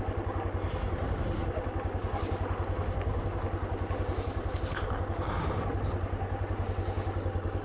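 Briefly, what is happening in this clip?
Small motorcycle engine running steadily at low riding speed, its exhaust pulsing evenly, with a few clattering knocks from the bike jolting over a rough, stony dirt road.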